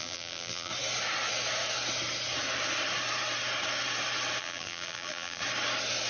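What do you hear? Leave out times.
Kitchen faucet spray running onto a plastic dishwasher filter and its mesh plate in a stainless steel sink: a steady rushing and splashing of water, rinsing the filter clean.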